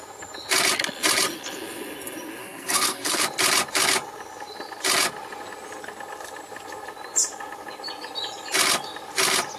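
Great spotted woodpecker, a female, pecking at a tree trunk: about ten sharp taps on wood, irregularly spaced, with a quick run of four a little past the middle.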